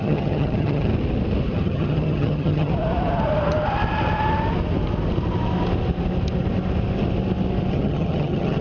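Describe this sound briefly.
Onboard sound of a Locost club race car's engine held at high revs while racing, with the pitch shifting a little as it goes through the gears and corners.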